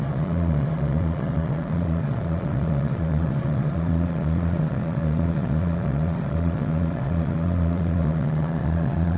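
Heavy engines of the cranes hoisting the Space Shuttle Enterprise orbiter, running steadily under load with an even, low drone.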